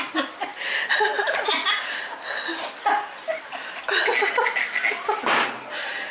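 An elderly woman laughing hard in repeated bursts.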